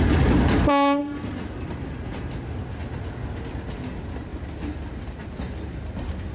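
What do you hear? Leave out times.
Class 37 diesel locomotive approaching and passing at close range, its engine running with a low heavy rumble that grows steadily louder.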